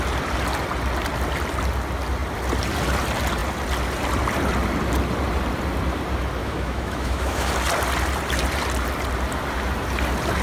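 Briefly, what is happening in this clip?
Steady rushing noise like surf over a low hum, swelling slightly now and then, with a few faint rustles and taps as the card pages of a handmade scrapbook album are handled.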